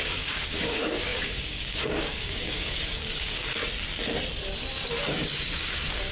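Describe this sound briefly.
Stir-fried noodles, vegetables and meatballs sizzling in oil in an aluminium wok while being tossed with tongs.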